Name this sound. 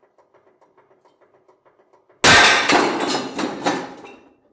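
bolt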